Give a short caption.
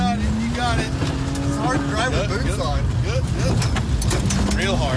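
BMW E36 inline-six engine heard from inside the cabin, revving up and falling back again and again as the car is drifted on dirt.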